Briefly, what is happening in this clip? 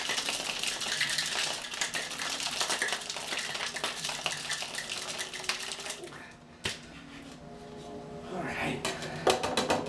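Ice dropped into a metal cocktail shaker tin, a run of sharp clinks.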